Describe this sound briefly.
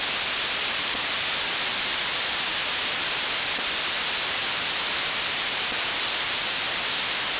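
Loud, unchanging static hiss, even like white noise, with nothing else heard through it.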